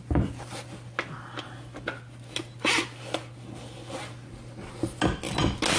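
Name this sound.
impact gun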